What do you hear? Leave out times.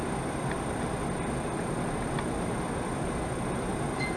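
Loud, steady road and engine rumble inside a moving vehicle, picked up by a dashcam microphone, with a thin high steady whine and a few small clicks.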